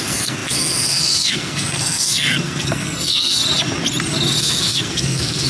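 A baby monkey's high-pitched cries, about six in a row, several falling sharply in pitch at the end of each call.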